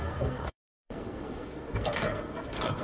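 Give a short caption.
Candy vending machine's mechanism running with a steady hum and a few clicks as its bin of lollipops is churned. After a short break come irregular knocks and clatter as a hand pulls plastic-wrapped lollipops out of the dispensing slot.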